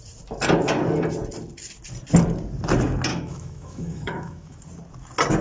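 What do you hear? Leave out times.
Steel locking-bar handles on a shipping container's doors being lifted and swung.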